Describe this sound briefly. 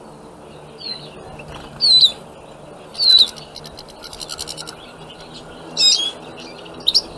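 Small finches, European goldfinches among them, calling at a seed-baited trap cage: short, high chirps and twitters scattered irregularly, a few sharply louder, over a faint low steady hum.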